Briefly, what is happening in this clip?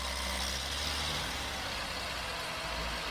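A diesel tractor engine idling.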